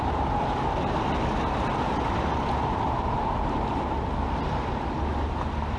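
Steady outdoor background noise: a low rumble with a faint steady hum, easing slightly toward the end.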